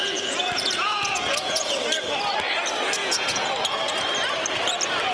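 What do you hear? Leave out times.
Basketball game sound in a gym: a ball being dribbled on the hardwood floor, with crowd noise and voices in a large echoing hall. The sound changes abruptly several times as short game clips are cut together.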